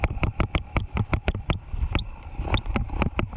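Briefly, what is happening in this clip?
Motocross bike engine, heard from an onboard camera, revving up and dropping back again and again as the bike is ridden around the track. Frequent sharp knocks and rattles run through it.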